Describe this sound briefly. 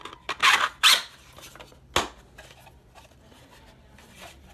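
3D-printed plastic parts being handled and fitted together on a tabletop: irregular clacks, scrapes and sliding of plastic on plastic.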